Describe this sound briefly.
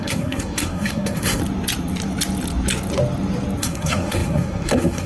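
Close-miked chewing of stir-fried spaghetti: many soft wet mouth clicks over a steady low hum.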